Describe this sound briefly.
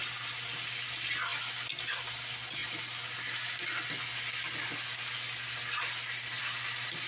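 Raw chicken pieces sizzling in hot oil in a wok, with a steady frying hiss.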